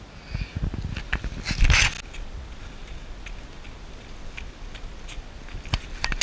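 Runners' footsteps crunching on a trail, about three steps a second. Two loud rustling bursts, about one and a half seconds in and again near the end, are the loudest sounds.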